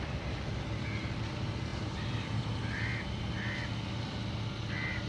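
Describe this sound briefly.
Small backwater tour boat's engine chugging steadily under way, a continuous low hum. A few short high calls sound now and then over it.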